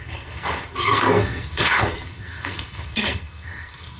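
A steel spoon stirring a thick, bubbling curry in a kadhai, scraping against the pan about three times over a low sizzle.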